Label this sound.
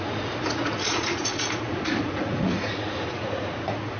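handling noise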